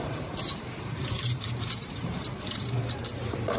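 Coin-counting machine running with a steady low hum, while coins clatter and click through it.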